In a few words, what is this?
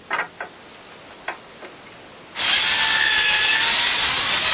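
power drill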